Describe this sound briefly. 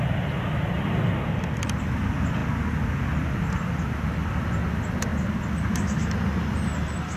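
Steady low rumble of jet engines at taxi power from a Boeing 747-8 taxiing, its GEnx turbofans heard from a distance without a clear whine.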